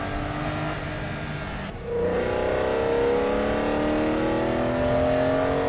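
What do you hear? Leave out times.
BMW E46 M3's S54 3.2-litre straight-six, heard from inside the cabin, accelerating hard through the gears. The revs climb again and again, dropping back at each gear change. It runs first with the stock intake.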